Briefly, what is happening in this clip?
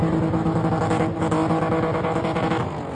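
BMW E30 spinning: its engine held at high revs while the rear tyres spin and squeal.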